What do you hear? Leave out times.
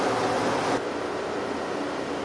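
Pressure washer blasting a screen-printing screen in a washout booth: a loud, steady hiss of the water jet over the washer's drone.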